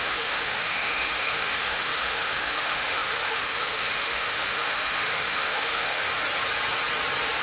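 Carriage sawmill running: the headrig and log carriage make a steady, even machinery noise with a faint constant hum, with no separate knocks or impacts.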